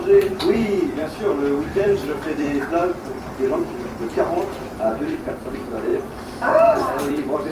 In the kitchen of two old persons. They are eating their lunch. Sometimes there's some long ponderous silences. I made no changes to this recording.